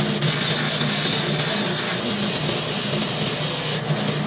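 Ridgid oscillating spindle sander running steadily while a wooden drawer front is pressed against its sanding drum to shape a cutout handle: a low motor hum under the hiss of abrasive on wood.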